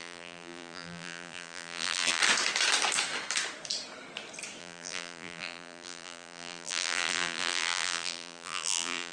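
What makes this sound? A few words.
snack bag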